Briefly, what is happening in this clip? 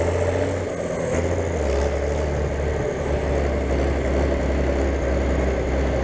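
David Brown 1694 tractor's turbocharged four-cylinder diesel engine running steadily while driving, its note wavering slightly up and down with the throttle.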